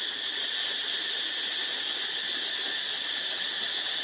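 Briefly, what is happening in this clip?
Steady high-pitched insect drone.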